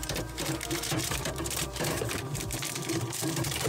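Plastic packaging crinkling and items knocking as food is rummaged through in a small fridge: dense, irregular crackles and clicks.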